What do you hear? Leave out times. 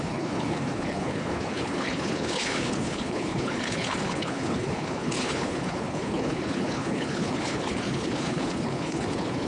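Steady wind and water noise, broken by a scattering of short splashes and rustles from wading and working baskets in shallow water.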